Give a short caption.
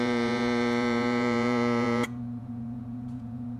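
Emerson HVAC compressor humming loudly with its rotor locked, unable to start because of a weak capacitor, while drawing about 52 amps.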